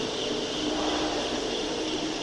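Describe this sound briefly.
Industrial furnace plant running: a loud, steady machinery drone with a constant high whine over a low rumble.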